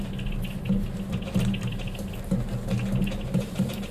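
A computer mouse being moved and clicked while a window is dragged across the desktop. It gives irregular soft clicks and knocks about once or twice a second, with a faint sliding hiss over the first half.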